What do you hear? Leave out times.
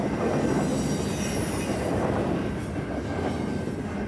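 Union Pacific double-stack intermodal train rolling past at close range, with loud, continuous rumble and clatter of the well cars' wheels and a rhythmic beat as the wheel sets pass.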